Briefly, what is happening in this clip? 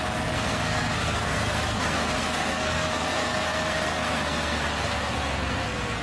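Tractor diesel engines from a team of Massey Ferguson 260s and a Belarus 510, running at low revs.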